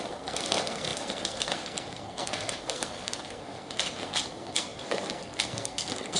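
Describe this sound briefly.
Snack-bag crinkling and chips being crunched in bursts.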